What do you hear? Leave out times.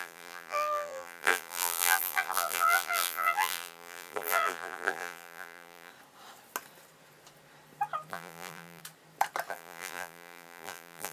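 Clear plastic piping bag crinkling and rustling as it is handled and filled with soap frosting, with knocks and scrapes of plastic jugs on the counter.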